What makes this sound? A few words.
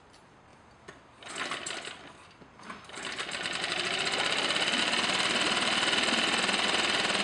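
outboard motor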